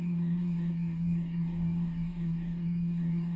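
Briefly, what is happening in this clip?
Yamaha WaveRunner personal watercraft engine running under way at a steady cruising throttle.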